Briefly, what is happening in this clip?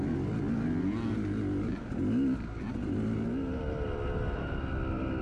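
Big-bore Yamaha YZ two-stroke dirt bike engine under race load, revving up and falling back again and again as the rider works the throttle through the gears.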